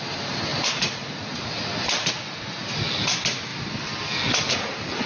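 Air-fed Kodi Klip gun setting plastic rebar clips on a rebar mat: four double clicks, about one every 1.2 s, each two sharp snaps a fifth of a second apart.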